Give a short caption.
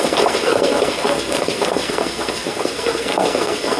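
A wooden-handled spatula stirring thick flour-and-milk crepe batter in a stainless steel bowl: a busy wet squelching and scraping with small clicks of the spatula against the bowl.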